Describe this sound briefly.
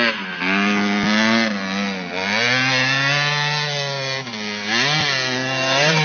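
Dirt bike engine revving.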